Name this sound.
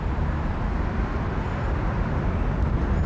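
traffic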